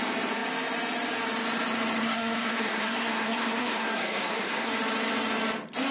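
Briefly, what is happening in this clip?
Electric steering servo motor on a homemade buggy's rear steering axle running under test: a steady motor hum and whine.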